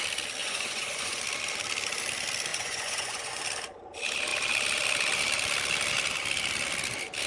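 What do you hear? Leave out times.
Turning tool cutting into a large spinning wooden blank on a wood lathe: a steady rasping hiss of shavings peeling off, broken again and again by brief gaps as the tool lifts away.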